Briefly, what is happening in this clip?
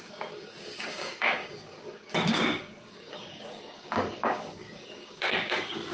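Scattered knocks and clatters of kitchenware being picked up and put down on a countertop, including an aluminium pressure cooker being set down.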